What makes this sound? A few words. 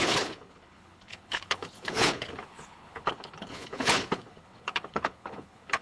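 handling noise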